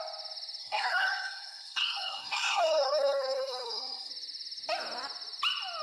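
A dog howling: a string of howls, each starting high and sliding down in pitch, over a steady high tone.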